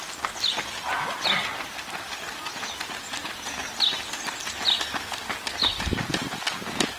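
Running footsteps of road-race runners slapping on asphalt as they approach and pass close by, a quick irregular patter of footfalls, with a heavier low thud about six seconds in.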